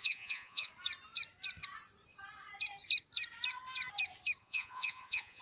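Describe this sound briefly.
Grey francolin chick peeping.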